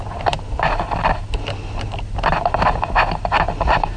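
Hand tool clicking and scraping against a T30 Torx screw behind the steering wheel as the bit is fitted and worked: a run of short, irregular metallic clicks that grow thicker about halfway through.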